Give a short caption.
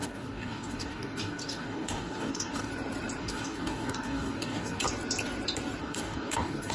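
Metal fork mashing soft boiled onion and garlic on a ceramic plate: irregular clicks and scrapes of the tines against the plate, over a faint steady hum.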